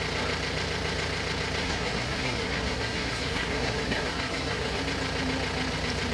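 Vehicle engine idling steadily, an even low rumble.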